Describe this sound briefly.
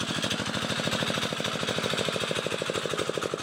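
Single-cylinder diesel engine of a homemade công nông farm tractor running with a rapid, even knocking beat.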